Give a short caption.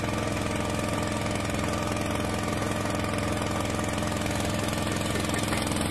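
The 7.5 hp petrol engine of a portable high-pressure sprayer running steadily at a constant speed, driving the spray pump.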